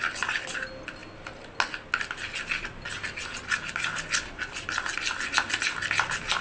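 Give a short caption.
A metal spoon stirring and scraping a thick paste of potato juice and multani mitti in a plastic bowl, with rapid, repeated scrapes and small clicks.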